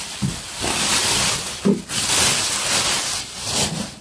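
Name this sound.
bubble wrap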